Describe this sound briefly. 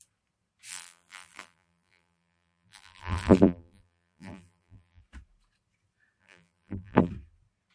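Irregular knocks, thuds and clatter of objects being handled in a small room.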